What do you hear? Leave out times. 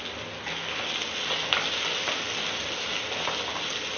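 Chopped shallots sizzling in hot sesame oil in a clay pot.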